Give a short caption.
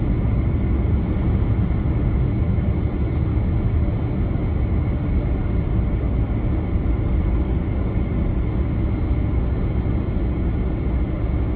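Cabin noise inside a Boeing 767-300ER taxiing: a steady low rumble from the engines and rolling wheels, with a faint high engine whine running under it.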